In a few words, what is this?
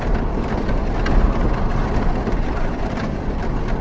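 machine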